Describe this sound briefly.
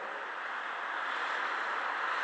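An approaching train, its running noise growing steadily louder.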